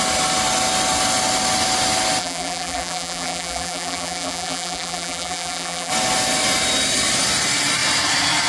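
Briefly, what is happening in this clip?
Capstone microturbine running: a steady high-pitched turbine whine over rushing air.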